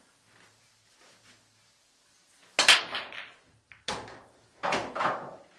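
Nine-ball break shot: the cue ball cracks sharply into the rack about three seconds in, and the balls clatter apart. Over the next few seconds a string of loud knocks follows as the scattered balls strike each other and the cushions.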